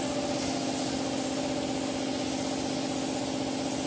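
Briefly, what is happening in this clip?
Air spray gun hissing steadily as paint is sprayed onto a car body panel, with a steady low hum beneath it.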